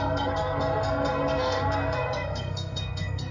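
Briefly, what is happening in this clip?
Diesel locomotive air horn on a VIA Rail F40PH-3 sounding the grade-crossing signal, long, long, short, long, each blast louder as the train approaches. Beneath it is the low rumble of the diesel engine and the steady ringing of a Safetran mechanical crossing bell.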